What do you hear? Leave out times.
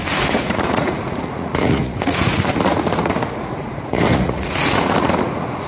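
Fireworks and firecrackers going off on all sides: a dense, irregular barrage of sharp bangs, shell bursts and crackling with no let-up.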